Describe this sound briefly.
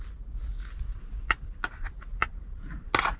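A metal spoon mashing potatoes in a metal bowl, irregular sharp clinks against the bowl mixed with short scraping sounds.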